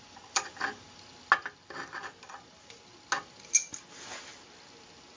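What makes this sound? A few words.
clicks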